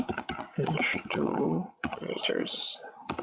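Computer keyboard typing: a handful of scattered keystrokes, with a man's voice speaking quietly in between.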